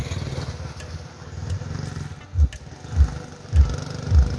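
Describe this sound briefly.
Motorcycle passing close on a gravel road.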